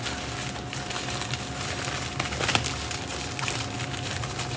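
Packaging rustling and crinkling as a parcel is handled and dug into, with a cluster of sharper crackles about two and a half seconds in.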